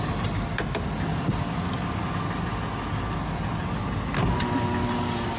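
2013 Toyota 4Runner's 4.0-litre V6 starting about four and a half seconds in and settling into a steady idle, heard from the driver's seat. Before that there is a low steady hum with a couple of clicks.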